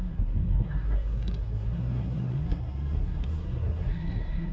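Car engine and tyres heard from inside the cabin while driving slowly: a steady low rumble, with a few sharp clicks and a brief high steady tone near the end.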